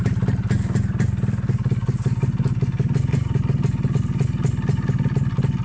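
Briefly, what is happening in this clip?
Yamaha RX 135's single-cylinder two-stroke engine idling with a fast, even beat.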